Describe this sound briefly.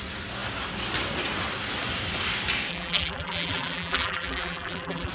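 Hockey game in play: a steady scraping hiss of skates with sharp clacks of sticks and puck, about six of them.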